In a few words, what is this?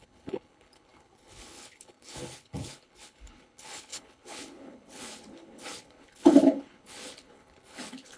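broom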